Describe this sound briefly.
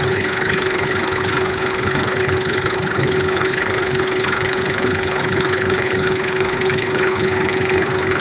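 Bauer cinema film projector running: a steady mechanical clatter with a held hum.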